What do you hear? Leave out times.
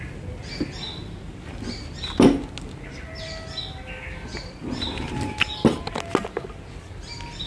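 Sharp metal clicks and clinks of small steel hex screws, nuts and washers being handled and fitted to an aluminium bracket.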